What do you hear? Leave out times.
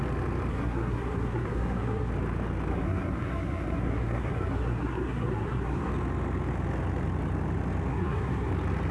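Fiat tractor's diesel engine running steadily at a constant speed, a continuous low hum.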